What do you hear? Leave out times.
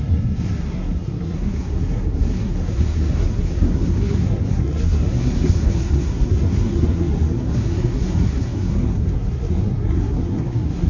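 Car driving through heavy hurricane rain on a flooded road.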